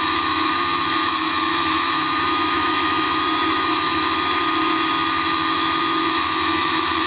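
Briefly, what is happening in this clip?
Multirotor drone's electric motors and propellers whining steadily at a high pitch while it hovers, heard from the camera mounted on the drone.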